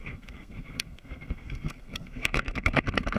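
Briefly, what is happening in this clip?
Water splashing and sloshing close against a GoPro, heard as dense rapid crackling over a rough rushing noise.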